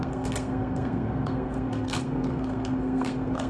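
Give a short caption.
Thin clear plastic wrap crinkling and crackling in irregular sharp clicks as it is peeled off a smartphone, over a steady low hum.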